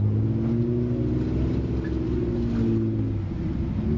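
An off-road 4x4's engine running under throttle, its pitch rising and falling as the revs change, dipping briefly about three and a half seconds in before picking up again.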